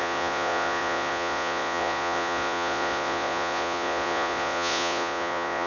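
Inside a moving bus near its rear engine: a steady rush of engine and road noise with a faint high whine. A short hiss comes about five seconds in.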